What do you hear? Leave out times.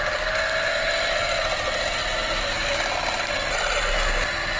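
Spit-roast rotisserie mechanism turning a whole lamb: a steady mechanical whirring with a wavering whine and light ratchet-like ticking.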